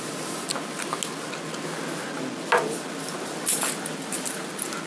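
Keys on a lanyard being handled: light jingling and scattered small clicks, the sharpest clink about two-thirds of the way in.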